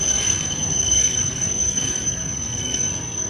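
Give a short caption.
JR East E5 series Shinkansen pulling out of the station.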